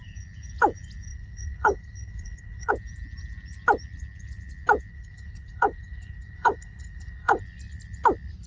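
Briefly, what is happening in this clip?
Water cock calling.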